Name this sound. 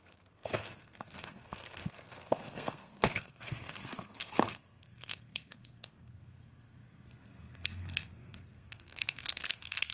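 plastic wrap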